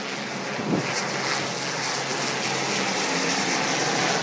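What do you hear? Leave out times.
Westland Sea King helicopter, its rotor and twin turbine engines droning.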